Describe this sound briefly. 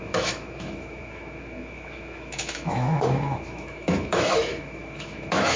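Metal ladle clinking and knocking against a stainless steel cooking pot while chicken and vegetables are scooped out into a serving bowl: about six sharp knocks.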